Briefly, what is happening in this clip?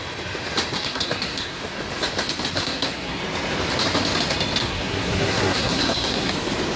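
A Providence & Worcester GE diesel freight locomotive's air horn sounds for a grade crossing in long chord blasts.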